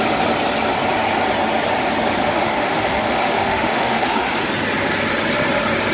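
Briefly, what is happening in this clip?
Steady aircraft cockpit noise in flight: engines and rushing air.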